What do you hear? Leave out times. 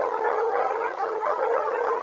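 A pack of bear hounds baying at a black bear, many voices overlapping without a break.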